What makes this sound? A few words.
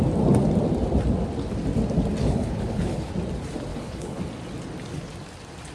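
thunder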